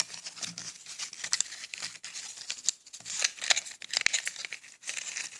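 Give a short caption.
Hands tearing open a small cardboard box and crinkling the packaging inside: irregular rustling, crackling and tearing with sharp little clicks and a few short pauses.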